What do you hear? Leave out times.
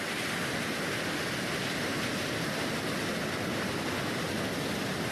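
Rough sea surf: a steady wash of breaking waves, with no distinct individual breakers.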